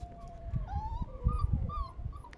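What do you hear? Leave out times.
Young Podenco puppy whimpering.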